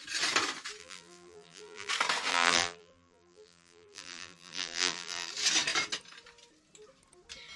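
Broken ceramic tile offcuts clinking and scraping against each other as they are picked up and stacked by hand, in four separate spells.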